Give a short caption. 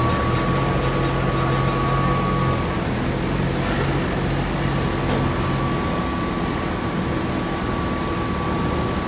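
Steady hum of hydraulic baling machinery with a forklift running close by.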